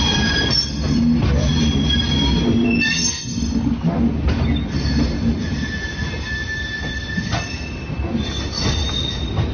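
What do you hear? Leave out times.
Express train coaches rolling slowly over yard tracks and points, heard from the open coach door.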